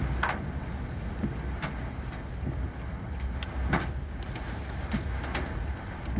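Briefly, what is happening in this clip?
Car driving in the rain: a steady low rumble of engine and road noise, with many scattered sharp ticks over it.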